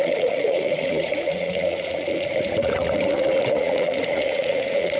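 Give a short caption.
Water in a large aquarium tank, with a steady hum from a pump that holds a low tone and a higher whine throughout.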